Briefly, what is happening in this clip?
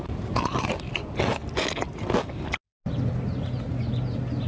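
Crispy battered fried chicken drumstick being bitten and chewed close up, in quick irregular crunches of the crust.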